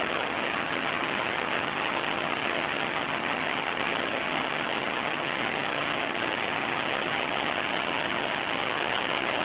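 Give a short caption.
Whitewater of a river rapid rushing over and between rocks, a steady, even rush of water.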